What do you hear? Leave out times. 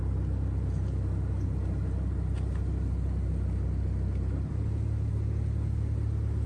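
Motorboat engine running steadily with a deep rumble.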